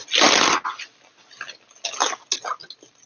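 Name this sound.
bubble wrap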